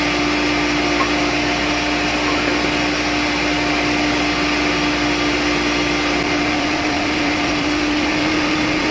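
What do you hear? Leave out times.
Steady machinery noise of a ship's engine room.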